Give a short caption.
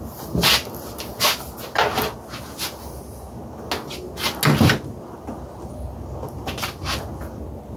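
Irregular clicks and knocks of tools and parts being handled while working on a car door handle assembly.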